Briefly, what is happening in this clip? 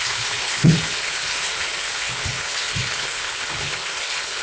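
Fried-down spice masala in oil sizzling steadily in a frying pan, a light even hiss; the masala is done and ready for the chicken.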